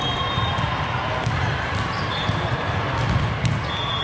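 Busy volleyball hall din: scattered sharp smacks of volleyballs being hit and bouncing on the many courts, over a steady echoing murmur of players and spectators. A few short, high referee whistle tones sound from other courts.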